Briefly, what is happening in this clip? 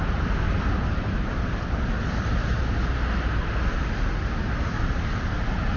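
Steady road traffic noise, a continuous rumble of passing vehicles with no single sound standing out.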